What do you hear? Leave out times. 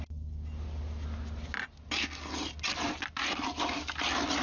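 Wet high-strength concrete mix being stirred in a plastic bucket with a hand tool.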